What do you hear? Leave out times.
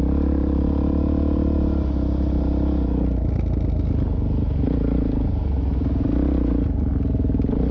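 Suzuki DR-Z400 supermoto's single-cylinder four-stroke engine running under way from the rider's own seat.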